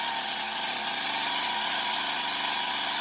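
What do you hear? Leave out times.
Husqvarna 365 X-Torq two-stroke chainsaw being started with the recoil starter.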